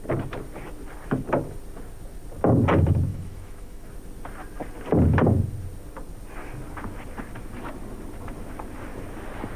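A few light knocks, then two heavier thuds about two seconds apart, from doors being shut.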